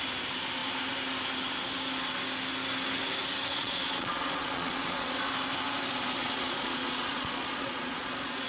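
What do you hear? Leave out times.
Steady whirring machine noise from workshop machinery, with a low hum and a high whine that shifts in pitch now and then.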